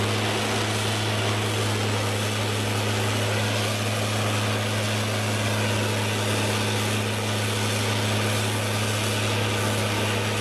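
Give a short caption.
Heavy diesel engine running steadily at low revs, a deep even hum that holds without change.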